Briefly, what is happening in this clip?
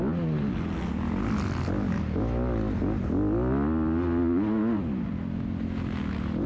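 Motocross dirt bike engine revving hard and easing off over and over.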